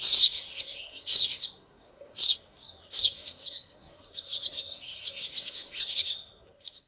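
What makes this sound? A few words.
birds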